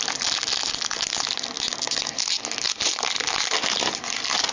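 Foil Yu-Gi-Oh booster pack wrapper crinkling continuously as it is handled and opened by hand.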